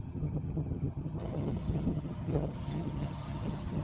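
Class 70 freight locomotive's V16 diesel engine running as it hauls a train of tank wagons past, with wind buffeting the microphone.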